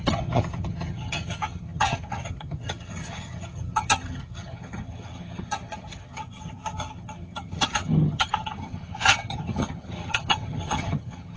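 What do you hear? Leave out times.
Enamel mugs and metal cooking pots being handled, giving scattered light clicks and knocks.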